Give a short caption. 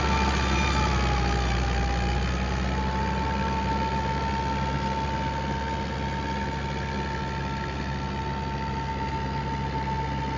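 Fiat 640 tractor's four-cylinder diesel engine running steadily under load while pulling a rotavator, with a thin high whine over the engine note.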